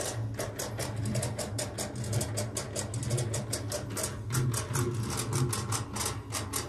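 Fast, even drumming, about six strokes a second, over a steady low drone.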